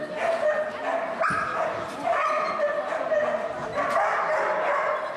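A dog barking and yipping rapidly and excitedly in a high pitch.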